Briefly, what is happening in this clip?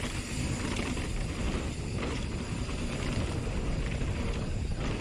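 Wind rushing over the microphone and tyres rolling on a dirt trail as a hardtail mountain bike descends at speed, with the bike rattling and knocking over bumps now and then.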